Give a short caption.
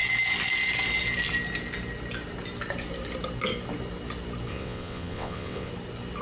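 Close-up eating sounds.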